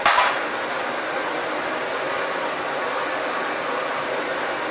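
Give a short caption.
Steady rushing of a commercial wok burner under a wok of boiling water in which beef is blanching. Metal ladle and wire strainer knock against the wok.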